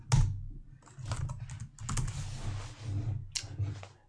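Computer keyboard being typed on: a handful of separate keystrokes, the first and loudest about a third of a second in.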